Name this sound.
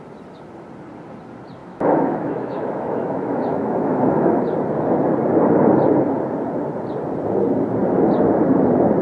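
jet aircraft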